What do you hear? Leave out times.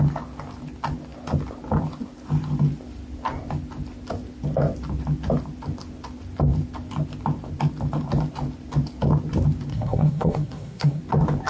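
Silicone spatula stirring and scraping a sticky paste of melting soap flakes, water and glycerin in a stainless steel bowl: irregular soft squelches and clicks over a low steady hum.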